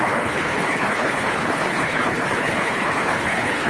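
Steady, even hiss of background noise in a large hall, with no other distinct event.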